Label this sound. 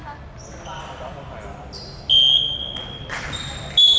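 whistle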